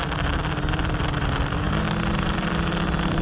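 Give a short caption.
TBS Discovery quadcopter's four SunnySky X2212 980KV brushless motors spinning APC 10x5.5 propellers in flight, heard from its onboard camera. A steady buzzing hum rises and dips in pitch with throttle changes, with a thin high whine above it and a rush of air noise.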